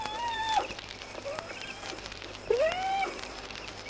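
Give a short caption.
Wild animal calling in a field recording: four drawn-out cries, each sliding quickly up in pitch, holding steady.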